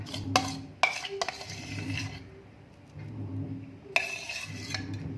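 A spoon stirring and scraping thick milk cream in a stainless steel pot. The spoon clinks sharply against the pot about half a second in, again half a second later, and near the end, each clink followed by a scratchy scrape.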